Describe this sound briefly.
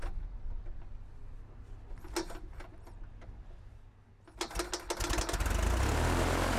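Piper L-4 Cub's 65-horsepower engine being started by hand-swinging the propeller.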